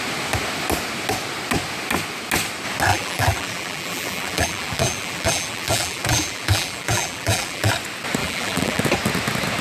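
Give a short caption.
Hammer knocking on wooden stakes as a stick basket trap is built.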